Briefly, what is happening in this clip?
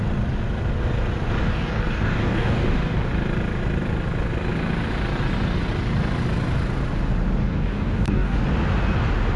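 Road traffic: a steady low rumble, with several vehicles passing by, each swelling and fading.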